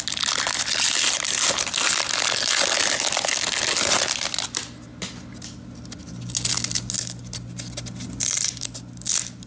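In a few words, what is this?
card pack wrapper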